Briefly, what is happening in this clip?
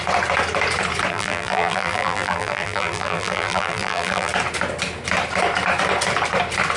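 A wire whisk beating a liquid egg and condensed-milk flan mixture in a glass bowl: rapid, uneven clicking of the wires against the glass, kept up without a break.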